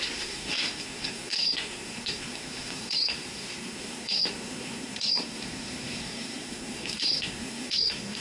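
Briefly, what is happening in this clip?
Buttons on a Mel Meter ghost-hunting meter being pressed: about a dozen sharp clicks, many of them followed at once by a short high beep from the meter.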